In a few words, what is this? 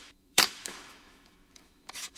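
rifle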